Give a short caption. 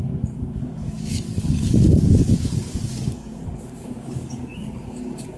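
Fingers scratching and rustling grass blades close to the microphone in short strokes.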